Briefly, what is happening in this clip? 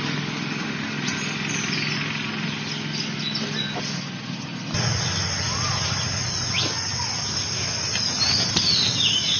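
Outdoor woodland ambience.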